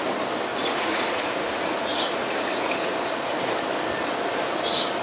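Short, high bird chirps every second or so over steady outdoor background noise.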